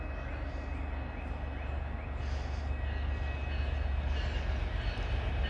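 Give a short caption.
Approaching MBTA diesel commuter train: a low rumble that grows steadily louder as it nears.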